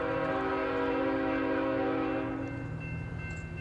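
Air horn of a BNSF diesel freight locomotive blowing one long, loud blast that fades about two and a half seconds in, as the train approaches. The locomotives' engines keep up a steady low drone beneath it.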